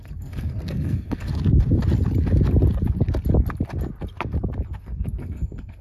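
Hooves of a ridden Arabian horse thudding and scuffing on dirt arena footing as it walks and turns, in irregular steps with the heaviest footfalls about one and a half seconds in.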